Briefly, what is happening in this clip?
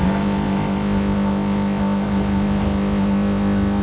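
Steady electrical mains hum over a low hiss, with nothing else happening.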